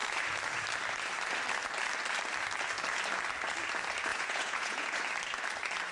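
An audience applauding steadily, the clapping dying away near the end.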